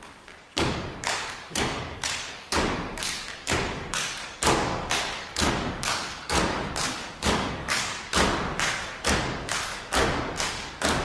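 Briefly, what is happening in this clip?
A group of dancers doing stomp-style body percussion in unison: foot stomps, claps and slaps on the chest and thighs.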